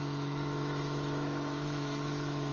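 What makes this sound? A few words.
tractor engine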